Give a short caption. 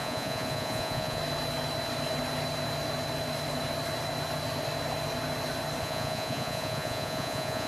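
Steady machine hum from a running motor or fan, with a thin high whine held over it, unchanging throughout.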